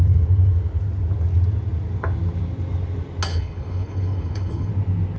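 A metal spoon knocking and clinking a few times against a ceramic bowl while stirring a thick batter, the sharpest clink about three seconds in, over a steady low hum.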